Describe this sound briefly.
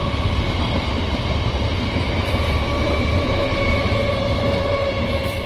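Electric multiple-unit local train passing close by.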